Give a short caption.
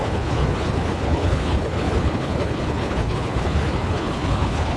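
Water spilling over a weir's gates and down its stepped spillway: a steady, even rushing.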